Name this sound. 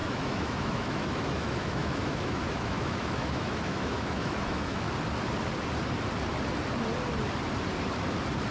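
water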